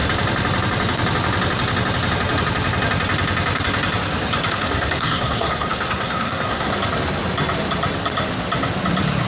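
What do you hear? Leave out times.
Road traffic on a hairpin bend.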